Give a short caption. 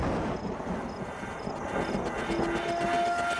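Suspense background score.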